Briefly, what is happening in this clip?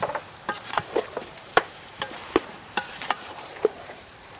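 Spatula mixing raw cow-leg pieces with chili powder in a large metal pot.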